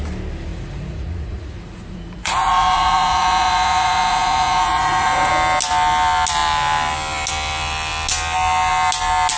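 Gold Kemei cordless hair clipper switched on with a click about two seconds in, then running with a steady high whine. Several sharp clicks follow from about five and a half seconds in as its stiff blade-adjustment lever is worked.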